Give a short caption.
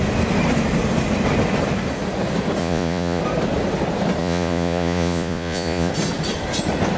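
Mixed freight train of hoppers, boxcars and tank cars rolling past at speed, its steel wheels rumbling and clattering steadily over the rails, with scattered sharp clicks.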